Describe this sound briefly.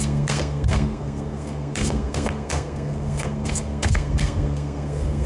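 Tarot cards being shuffled by hand: a run of light, irregular card flicks and snaps, over a faint steady hum.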